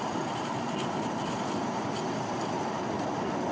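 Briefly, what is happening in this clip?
Alstom Citadis Dualis tram-trains running past at close range: a steady rolling rumble that builds louder, overlaid with thin high whines, some rising in pitch.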